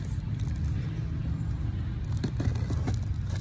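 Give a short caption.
Cardboard box being handled and opened by hand.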